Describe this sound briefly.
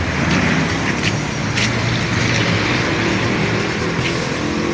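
A vehicle engine idling steadily, with a few light clicks over it.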